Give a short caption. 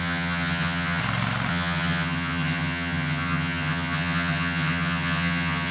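Brielmaier motor mower's engine running steadily under load as it pushes hay with its front Hill Rake, growing gradually louder as it comes closer.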